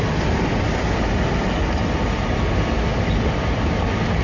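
Steady outdoor noise dominated by wind buffeting the microphone, a low fluttering rumble with an even hiss above it.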